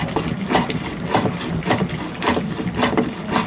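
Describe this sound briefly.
Lasagna sauce bubbling and sizzling in a clay baking dish, with soft crackles from a wood fire.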